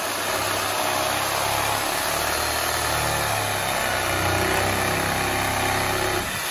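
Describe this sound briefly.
Corded electric reciprocating saw running steadily as it cuts along the back edge of a tiled countertop.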